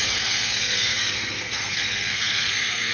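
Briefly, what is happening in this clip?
A handheld laser cleaning head ablates grime off a metal fan impeller, making a dense, fast crackling hiss where the pulsed beam hits the metal.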